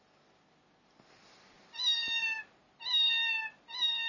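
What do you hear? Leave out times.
Cat meows repeated over and over, each a short call of much the same shape.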